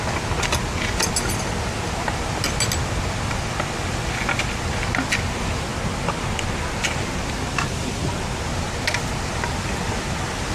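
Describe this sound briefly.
Steady rush of flowing water, with scattered sharp clicks and knocks and a few metallic jingles from gear being handled.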